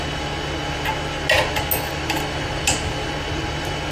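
Metal hex key working the bolts of a CNC router clamp as they are tightened: a few separate sharp ticks, about a second and a half apart.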